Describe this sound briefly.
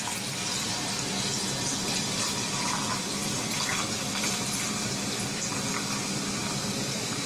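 Cola poured from a can over ice into a tall glass, fizzing and crackling steadily as the glass fills.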